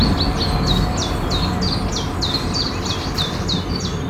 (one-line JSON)
{"title": "Heisingen, Essen, Deutschland - essen, baldeney sea, biker and skater", "date": "2014-04-12 10:00:00", "description": "Auf einem Radweg nahe des Baldeney See's. Die Klänge von Skatern und Fahrradfahrern auf betoniertem Radweg inmitten von Vogelstimmen.\nOn a bicycle track near to the Baldeney lake. The sounds of bikes and skaters passing by.\nProjekt - Stadtklang//: Hörorte - topographic field recordings and social ambiences", "latitude": "51.39", "longitude": "7.07", "altitude": "61", "timezone": "Europe/Berlin"}